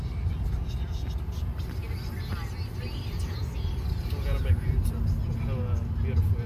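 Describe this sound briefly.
Road and engine noise heard inside a moving car's cabin: a steady low rumble.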